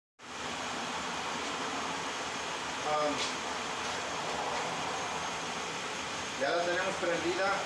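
A Ford 3.5 V6 idling steadily while it warms up after a cylinder head and water pump replacement. It runs smoothly, with no lifter tick or other noise. The sound drops out for a moment at the very start.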